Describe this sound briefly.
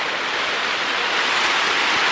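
A dense mass of small catfish churning and splashing at the pond surface in a feeding frenzy as feed is scattered onto the water.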